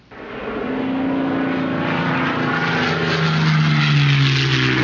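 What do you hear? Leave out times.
Propeller airplane flying past.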